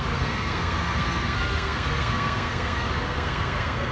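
Steady indoor room tone: a low hum with a light hiss and a faint steady tone, with no distinct events.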